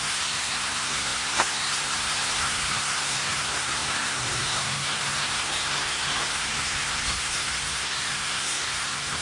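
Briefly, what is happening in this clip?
Steady, even outdoor hiss with a few faint, scattered ticks.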